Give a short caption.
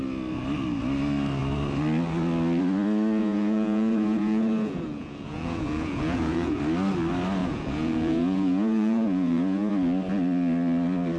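Yamaha motocross bike's engine being ridden hard around a dirt track, its pitch climbing and falling over and over as the throttle is opened and rolled off.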